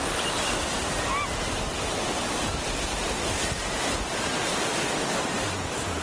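Small ocean waves washing onto a sandy beach in a steady wash of surf, with wind on the microphone.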